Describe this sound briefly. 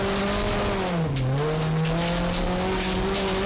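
Folkrace car's engine running hard at high revs, heard loud from inside the stripped cabin.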